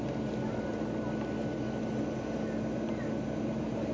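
Boeing 737 cabin noise during the climb after takeoff: the steady drone of the jet engines and rushing air, with a steady low hum and a faint higher whine running through it.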